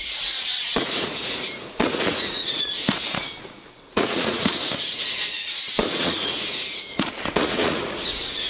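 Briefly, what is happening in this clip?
Brothers Pyrotechnics Godfather firework display kit firing a rapid string of shots.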